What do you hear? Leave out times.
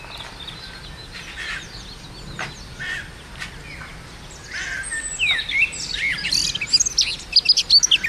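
Songbirds singing in two loud bouts of rapid, high chirps.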